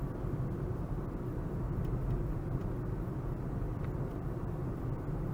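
Steady engine and tyre noise of a car driving, heard from inside the cabin.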